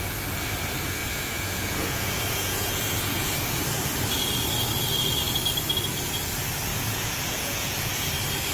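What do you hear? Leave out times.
A 3-horsepower, 160-bar pressure washer running steadily under load as its jet sprays through the nozzle: an even hiss of spray over a low motor-and-pump hum.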